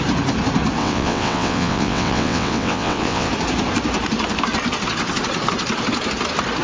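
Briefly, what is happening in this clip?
Steam locomotive and its coaches passing close by: a dense, steady rush of noise laced with many quick clicks of wheels over the rails.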